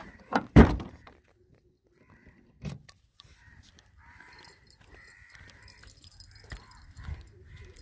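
A car's boot lid slammed shut with one loud thunk about half a second in, followed by faint outdoor background.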